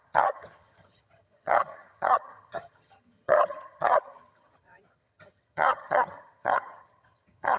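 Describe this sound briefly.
Giant schnauzer barking.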